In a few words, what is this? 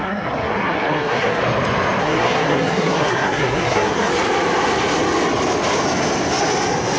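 jet airliner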